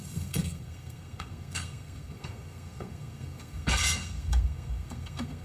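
Handling noises at a lectern picked up by its microphone: a few light knocks and clicks, and a short rustle about three and a half seconds in, over a low steady hum.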